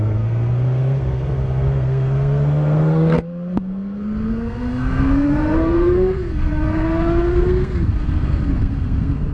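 Sport motorcycle engine accelerating: its note climbs steadily for about six seconds, dips and holds, then falls back to a steady lower note near the end, with wind rush underneath. Two sharp clicks come about a third of the way in.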